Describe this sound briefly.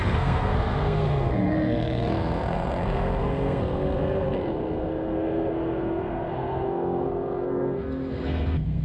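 V8 car engine and exhaust accelerating from a stop, its pitch climbing and dropping back at several upshifts, with wind rushing over the microphone.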